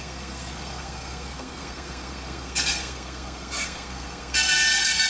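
A heavy truck's engine drones steadily in the cab while a horn sounds: two short blasts a second apart, then a louder, longer blast that pulses rapidly and cuts off abruptly.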